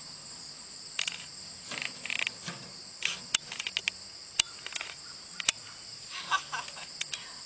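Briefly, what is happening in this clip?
Steady high-pitched chorus of insects that holds unchanged throughout.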